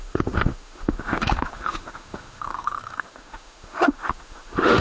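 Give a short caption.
Water splashing and sloshing irregularly against a camera that is dipped under a river's surface and lifted out again.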